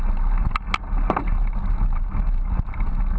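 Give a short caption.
Bicycle rolling along a leaf-covered dirt trail, heard through a handlebar-mounted camera: a steady rumble from the tyres and frame vibration, with scattered small knocks and rattles.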